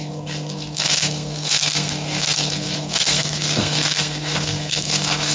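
Crisp, flaky layers of Uzbek katlama flatbread crackling and crinkling as fingers press, bend and tear the bread open. The crackles come in a series of short bursts from about a second in, over a faint steady hum.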